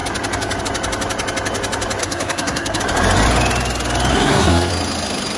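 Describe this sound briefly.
1985 Cummins NTC-300 turbocharged inline-six diesel running on a test stand: a fast, even idle clatter.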